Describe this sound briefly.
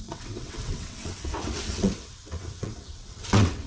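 Cardboard boxes being handled: a boxed RC truck slid out of its corrugated shipping carton, with scraping, rustling and light knocks.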